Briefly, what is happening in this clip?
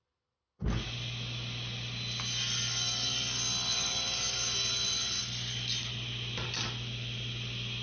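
Table saw running.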